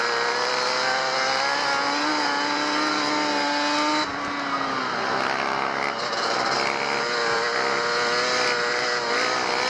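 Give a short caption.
Racing quad (ATV) engine heard close from on board at full race pace, its pitch climbing under acceleration.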